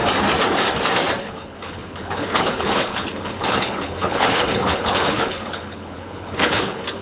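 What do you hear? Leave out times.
Caterpillar hydraulic excavator digging into a rock face: the steel bucket scrapes and grinds against rock, with stones clattering and falling in irregular surges, over the steady hum of the diesel engine.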